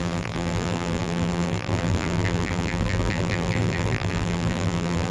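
Three sharp clicks of plastic beads and nylon thread being handled as the beaded figure is worked. From about one and a half seconds in, a faint run of about ten quick high chirps, about five a second.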